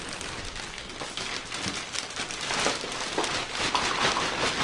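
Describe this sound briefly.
Clatter of debris being cleared out.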